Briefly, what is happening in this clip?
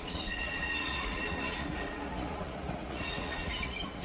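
First Capital Connect electric multiple unit running slowly into the station over pointwork.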